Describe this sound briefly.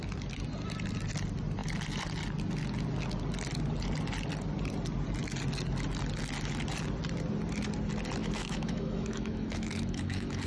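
Small plastic candy wrappers crinkling and rustling in short, irregular bursts as the packets are handled and pushed into a cardboard display box, over a steady low background hum.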